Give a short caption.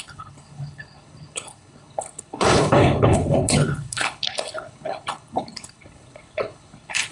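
Close-up wet chewing and lip-smacking of a person eating rice and fish curry by hand, with many small clicks and squishy mouth sounds.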